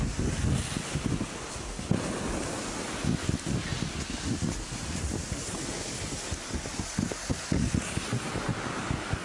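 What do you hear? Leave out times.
Wind buffeting the microphone over a steady hiss from a loaded sled being hauled across snow.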